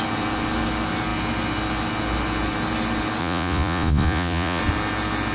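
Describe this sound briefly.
Pen-style rotary tattoo machine running with a steady hum while shading, with a few short low knocks of handling scattered through.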